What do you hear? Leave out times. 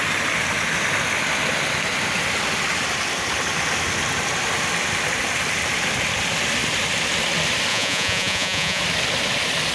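Mountain stream rushing over boulders and a small cascade, a steady, even rush of water.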